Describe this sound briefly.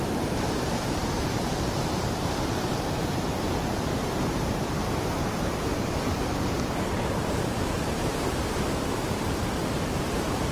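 Mountain river rushing over boulders in white-water rapids: a steady, loud rush of water.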